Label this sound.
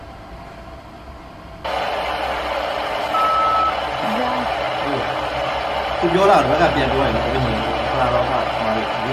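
radio static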